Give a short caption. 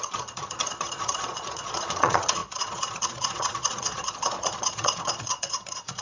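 Wire whisk beating a mayonnaise dressing in a glass bowl: rapid, steady clicking and scraping of the wires against the glass. The dressing is being thinned with water as it is beaten.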